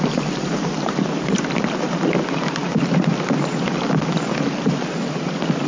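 Rain falling on a river's surface: a steady hiss with many individual drops splashing at irregular moments.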